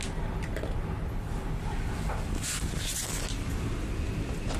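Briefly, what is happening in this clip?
Cat crunching dry kibble from a plastic tub.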